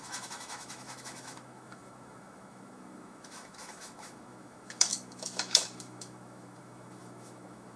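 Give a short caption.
Oil paintbrush scrubbing and mixing paint on a palette and stroking onto canvas, in short scratchy bursts.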